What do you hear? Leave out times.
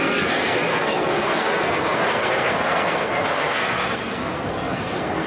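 Private jet's turbofan engines running loud and steady.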